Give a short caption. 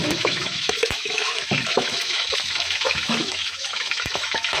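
Small fish frying in hot oil in a wok, a steady sizzle, with a slotted metal spatula clicking and scraping against a steel bowl of salted fish several times.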